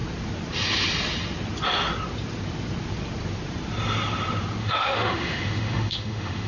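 A man breathing heavily through his mouth, short of breath, with three audible gasping breaths: a long one about a second in, a sharper one near two seconds and the loudest about five seconds in.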